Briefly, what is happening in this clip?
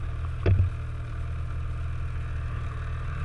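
Snowmobile engine running steadily at low throttle while the sled moves over snow.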